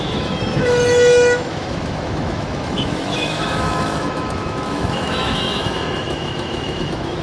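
Jammed road traffic with engines running and vehicle horns honking: one loud horn blast about half a second in, lasting under a second, then several more horns overlapping later.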